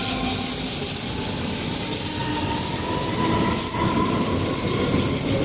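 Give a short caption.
Red S-Bahn Stuttgart electric multiple unit running past close along the platform: rail and running noise with a strong hiss and a faint electric whine.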